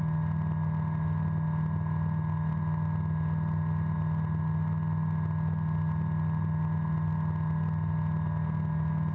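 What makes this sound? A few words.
aircraft engine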